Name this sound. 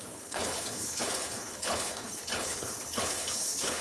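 punch press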